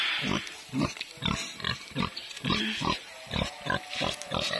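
Pregnant sow grunting in quick, short, low grunts, about two to three a second, as she roots at the ground with her snout.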